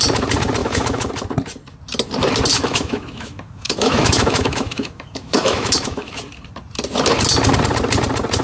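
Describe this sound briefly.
Troy-Bilt XP mower's OHV engine being pull-started on its recoil rope.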